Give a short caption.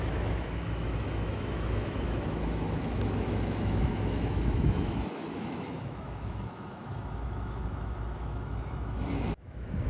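New York City Subway L train running.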